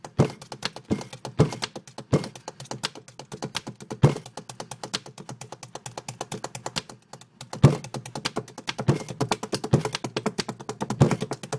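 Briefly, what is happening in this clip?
A beat being tapped out.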